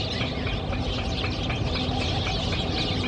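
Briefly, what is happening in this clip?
Many birds chirping and calling together in a dense, continuous chorus, with a fast, evenly repeated chirp underneath and a few short down-slurred calls. A faint steady low hum lies beneath.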